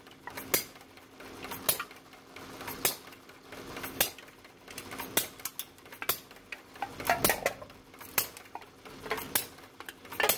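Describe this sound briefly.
Homemade miniature four-cycle hit-and-miss engine running a can crusher.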